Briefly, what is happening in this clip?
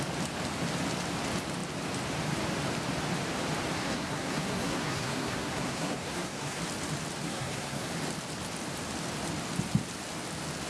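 Floodwater of a swollen mountain stream rushing and churning in a steady roar of noise, with rain falling.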